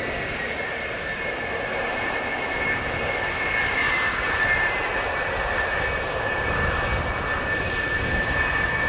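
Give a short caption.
Twin General Electric J79 turbojets of an F-4EJ Kai Phantom running at low power with a steady jet roar and high whine, as the jet moves from the last-chance check out toward the runway.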